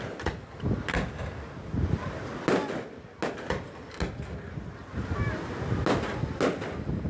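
Aerial fireworks bursting overhead: about a dozen sharp bangs at uneven intervals, the loudest about two and a half seconds in.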